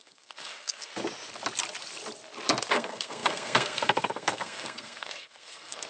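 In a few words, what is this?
boat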